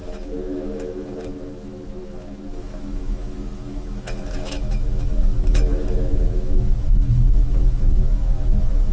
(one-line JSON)
{"title": "quarry, Marušići, Croatia - void voices - stony chambers of exploitation", "date": "2012-09-09 10:47:00", "description": "abandoned quarry near small village Marušići, many big prominent houses in Venice, Vienna and around are build with these beautiful white stones ... many test holes were here ones, I found only one of it now, others are stuffed with sand- day 1", "latitude": "45.42", "longitude": "13.74", "altitude": "269", "timezone": "Europe/Zagreb"}